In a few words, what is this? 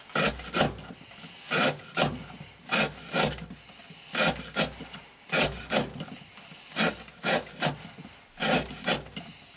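knife shaving wood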